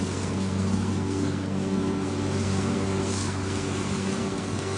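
A motor or engine running steadily, a low even hum that holds one pitch throughout.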